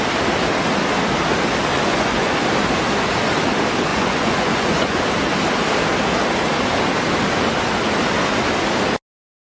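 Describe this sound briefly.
Small waterfall pouring into a rocky pool.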